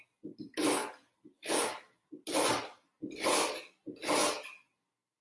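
Kitchen knife cutting through fresh ginger root on a wooden cutting board: after a few faint knocks, five cuts about a second apart.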